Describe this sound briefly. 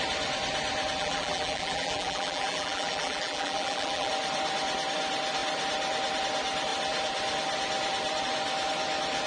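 Band sawmill machinery running steadily.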